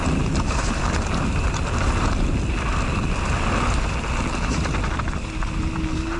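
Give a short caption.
Wind buffeting an action camera's microphone while a mountain bike rides down a dirt trail, its tyres rolling over the ground, with scattered short knocks from bumps.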